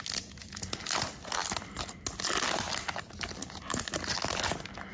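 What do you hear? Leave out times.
Foil wrapper of a Pokémon trading-card booster pack being torn open and peeled by hand: a continuous run of small crinkles and crackles.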